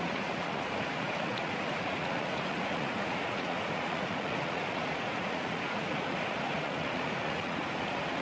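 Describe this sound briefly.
Shallow stream rushing steadily over rock slabs, a constant even wash of water noise.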